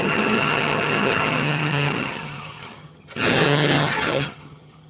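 Electric countertop blender running at full speed through a jug of cooked carrots, oranges and peaches in liquid. Its motor winds down about two and a half seconds in, gives one more short pulse of about a second, and then stops.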